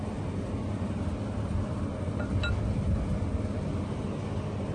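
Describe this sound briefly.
Metal-on-metal clinks as new roller bearings are handled and seated in a shredder gearbox housing.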